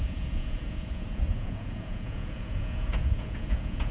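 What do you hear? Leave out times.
Bombardier TVR rubber-tyred guided tram standing at a stop, with a steady hum and low rumble.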